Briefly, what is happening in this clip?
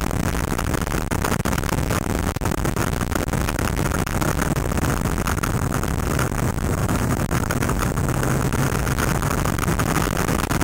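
Motorcycle engine running at road speed under heavy wind noise on the microphone, the engine note rising and falling a little.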